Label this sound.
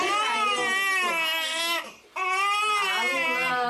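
baby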